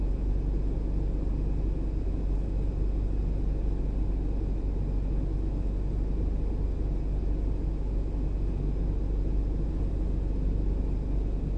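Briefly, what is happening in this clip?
Steady low outdoor rumble with a few faint steady tones above it and no distinct events.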